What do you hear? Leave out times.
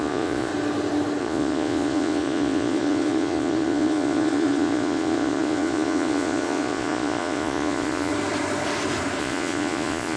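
Fan-type snowmaking machine (snow cannon) blowing artificial snow: a steady, loud hum with one constant tone over a rushing hiss of air and spray.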